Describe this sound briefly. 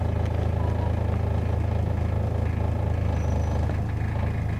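Scania L94UB city bus with a ZF automatic gearbox heard from inside the cabin on the move: a steady low engine drone over road noise.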